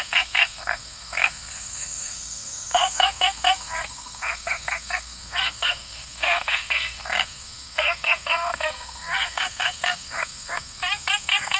Frogs chirping, Insects called, Small ecological pool, Birds singing